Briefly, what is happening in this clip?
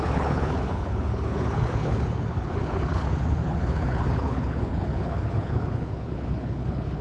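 Colas Rail Freight Class 37 diesel locomotives passing close by under power, their English Electric V12 engines running with a steady rumble.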